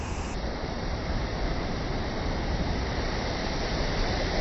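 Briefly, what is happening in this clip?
Heavy sea surf crashing over shore rocks: a loud, continuous rush of breaking water with a deep rumble, mixed with wind buffeting the microphone.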